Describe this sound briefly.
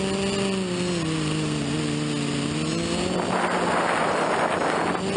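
Quadcopter's brushless motors (KEDA 2210 1200kv) spinning 9-inch APC props, heard from the onboard camera as a whine whose pitch rises and falls with the throttle.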